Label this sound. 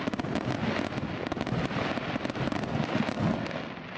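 fireworks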